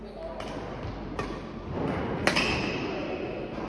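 A few sharp hits of badminton rackets striking a shuttlecock during a rally, about a second apart, the last and loudest about two and a half seconds in, ringing briefly in a reverberant sports hall, with voices in the background.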